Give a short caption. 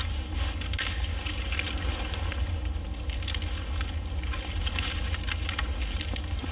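Footsteps on a mossy forest floor and dry twigs cracking while sticks are gathered.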